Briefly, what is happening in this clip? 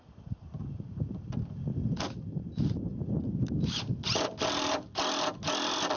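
Cordless drill-driver running in short bursts, driving small screws into thin plywood bottom boards.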